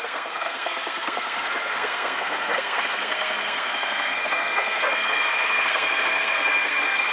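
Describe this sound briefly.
Car engine and road noise inside the cabin, played back sped up so that it sounds like a high, steady whine like a drill.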